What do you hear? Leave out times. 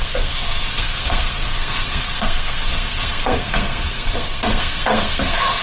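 Sliced onions and bell peppers sizzling in a frying pan of chicken fat and juices over medium-high heat, with a spatula scraping and knocking against the pan in many short strokes as they are stirred.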